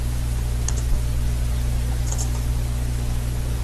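A few faint computer keyboard keystrokes: one about a second in, with a low thump just after, and a quick pair a little past two seconds. A steady low electrical hum runs under them.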